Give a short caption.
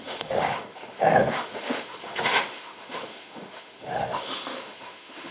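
A Doberman and a smaller dog play-fighting.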